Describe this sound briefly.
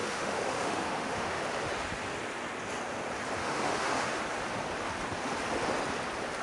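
Small waves breaking and washing up on a beach.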